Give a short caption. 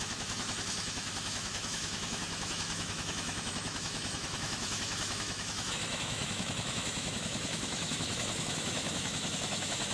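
Bell AH-1W Super Cobra attack helicopter starting up. First comes a high turbine whine that slowly rises in pitch.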